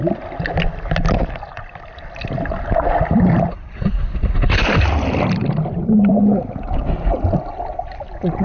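Sea water splashing and gurgling around a camera held at the surface, which dips under and comes back up, in a jumble of irregular splashes.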